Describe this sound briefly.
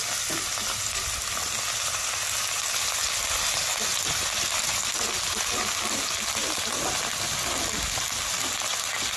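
Onions, chillies and curry leaves sizzling in oil in a clay pot, with a spoon knocking and scraping against the pot as they are stirred.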